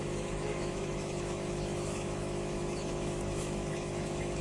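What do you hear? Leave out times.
Aquarium water pump running with a steady hum, over a constant wash of moving water.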